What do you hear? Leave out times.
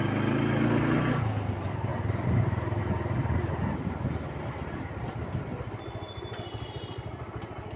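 Small motorcycle engine running while the bike is ridden, its note stepping up and down with throttle and gear changes.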